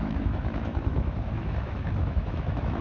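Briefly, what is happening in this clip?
Firefighting helicopter with a two-bladed main rotor flying in, the rotor beating rapidly and steadily over the engine's drone.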